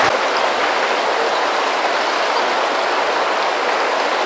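Steady rush of flowing stream water, with no other events; it drops a little in level and loses its low rumble just under half a second in.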